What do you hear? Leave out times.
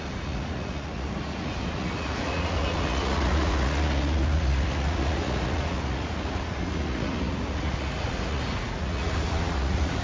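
Steady outdoor background noise: a rushing hiss over a low rumble.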